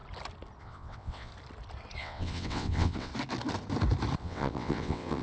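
A hand squelching through a tub of petroleum jelly, with faint wet clicks. About two and a half seconds in, this gives way to cardboard boxes being pulled open and rummaged, with scraping and rustling flaps and a few dull thumps.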